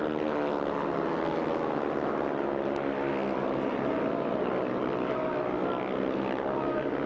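Grasstrack solo racing motorcycles running hard in a pack. Several engines are heard at once, their pitch dipping and rising as the riders shut off and open up again through the bend.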